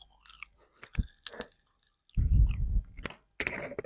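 Popping candy crackling in the mouth: scattered small pops and snaps, with a short low muffled sound about two and a half seconds in and one sharper crack near the end.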